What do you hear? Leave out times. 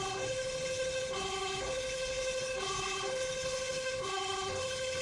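A fire engine's two-tone siren, heard from inside the cab, sounding its emergency warning.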